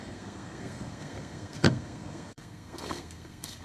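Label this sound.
plastic clip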